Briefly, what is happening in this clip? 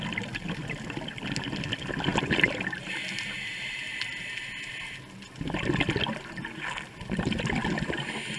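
Underwater sound of a scuba diver's regulator breathing.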